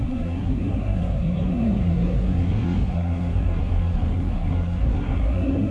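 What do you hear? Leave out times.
Excavator's diesel engine running steadily under load, with the hydraulic pump's hum, heard from inside the cab. The pitch dips and returns as the bucket dumps sand into a dump truck and the machine swings for the next load.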